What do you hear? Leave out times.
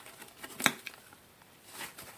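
Hands squeezing and kneading old, dried-out purple slime mixed with shaving cream, making irregular soft squelches and crackles.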